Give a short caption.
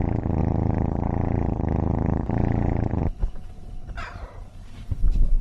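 Domestic cat purring: quiet purring in slow pulses with each breath.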